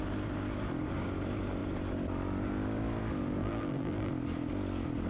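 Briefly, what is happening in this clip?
Single-cylinder dual-sport motorcycle engine running loudly under way, its revs rising and falling with the throttle.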